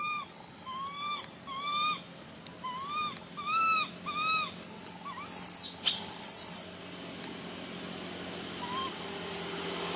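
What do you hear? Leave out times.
Baby long-tailed macaque crying.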